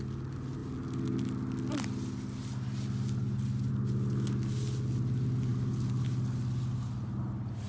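A low, steady engine drone, with light rustling and a few small clicks over it.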